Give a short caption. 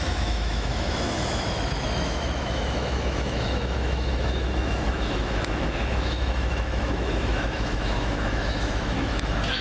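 Class 57 diesel locomotive and its coaches rolling past.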